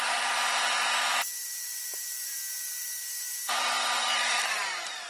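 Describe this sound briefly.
Electric heat gun blowing hot air onto heat-shrink tubing.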